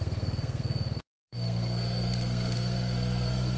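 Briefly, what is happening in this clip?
A motor vehicle engine running steadily.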